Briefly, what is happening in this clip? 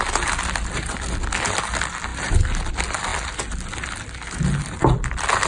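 Pink foam-bead slime (crunchy floam) being stretched, squeezed and pressed by hands, the beads crackling and popping continuously.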